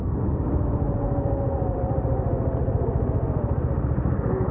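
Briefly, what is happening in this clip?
KTM motorcycle riding along the road, its engine note under heavy wind rush on the rider's microphone, easing off as the bike slows.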